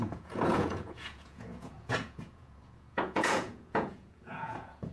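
A person moving about and handling things in a garage: a string of short knocks and scuffs, the loudest about three and a half seconds in, then a brief scrape near the end.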